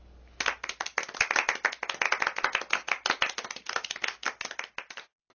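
Applause from a small group: many distinct hand claps starting about half a second in and cutting off abruptly near the end.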